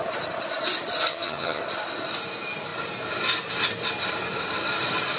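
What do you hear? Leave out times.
Manual lathe turning the rim of a large spoked metal gear wheel, the cutting tool scraping steadily along the surface with a high metallic squeal that rises and falls, over the hum of the lathe's belt drive.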